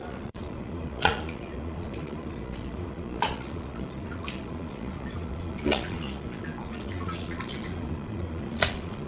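Wet cleaned squid pieces dropping into a stainless steel pan with water dripping off them: four short wet plops a few seconds apart, over a steady low kitchen hum.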